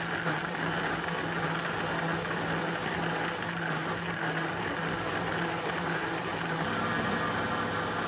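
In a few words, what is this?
blender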